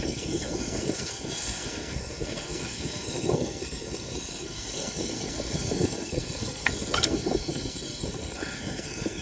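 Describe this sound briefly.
Steam hissing steadily from the fittings of a Merryweather steam fire-engine boiler as it is fired up.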